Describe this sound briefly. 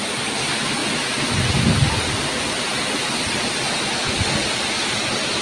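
Waterfall rushing: a steady, even rush of falling water.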